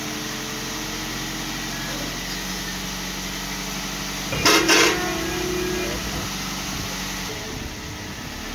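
Vehicle engine running steadily, with a horn honking once, briefly and loudly, about four and a half seconds in.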